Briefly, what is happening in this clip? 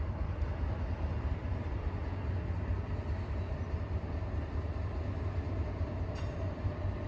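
Freight train of double-stack container cars rolling slowly across a railway bridge: a steady low rumble.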